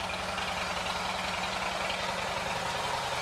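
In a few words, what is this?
motorcycle engine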